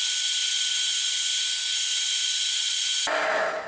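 Small 300-watt hot-air heat gun running steadily, its fan giving a hiss with a faint whine, as it blows hot air onto heat-shrink tubing over soldered servo wire joints. It cuts off a little over three seconds in, with a short falling tail as it winds down.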